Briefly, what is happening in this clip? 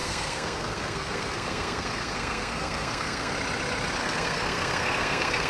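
Diesel engines of military trucks and high mobility vehicles running as they drive past one after another on a wet road, with tyre noise swelling as each passes.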